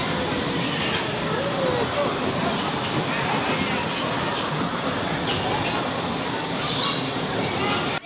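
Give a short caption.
Electric bumper cars running on the ride's metal floor.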